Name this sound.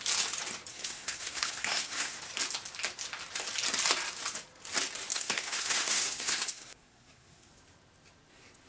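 aluminium foil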